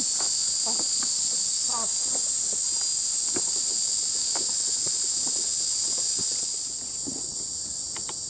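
Steady high-pitched chorus of crickets, its level dropping slightly about six and a half seconds in, with faint scattered short sounds beneath.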